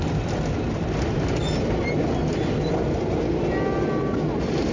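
Vintage R1-9 subway car running through a tunnel: a steady, loud rumble of wheels on rail. A brief squeal of several high tones comes about four seconds in.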